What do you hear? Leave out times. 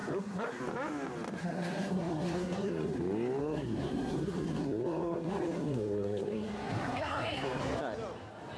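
Several sport motorcycle engines revving over and over, their pitch sweeping up and falling back, often overlapping, with voices in the crowd underneath.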